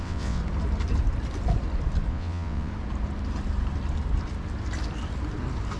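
Wind rumbling on the microphone outdoors, with a faint steady hum underneath that fades out about two-thirds of the way through.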